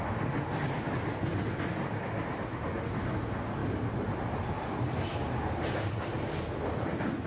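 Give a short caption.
Inside a Siemens Nexas electric multiple unit running at speed: a steady rumble of steel wheels on the rails, with occasional clacks over rail joints.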